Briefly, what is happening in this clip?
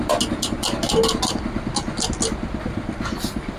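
Electric table-top sugarcane juice machine running, with a low, rapid, even rumble from its motor and rollers.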